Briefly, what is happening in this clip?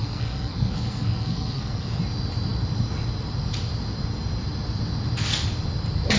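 Steady insect chirring over a low hum at a golf driving range.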